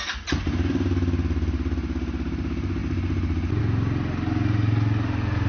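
CFMOTO CFORCE 500 ATV's single-cylinder four-stroke engine running, with a pulsing exhaust note. The engine picks up a little under four seconds in as the quad pulls out and drives past.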